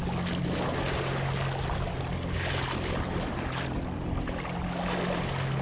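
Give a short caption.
Choppy water splashing and slapping against a kayak's hull as it motors through waves.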